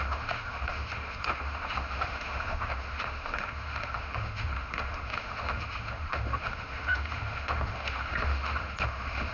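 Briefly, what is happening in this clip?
Water rushing and splashing along the hull of a racing kayak under way, over a steady low wind rumble on the microphone, with a few sharp ticks.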